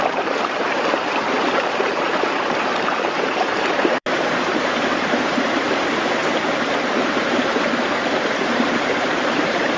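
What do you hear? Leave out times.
Shallow rocky stream rushing and splashing over stones close by, a steady even rush.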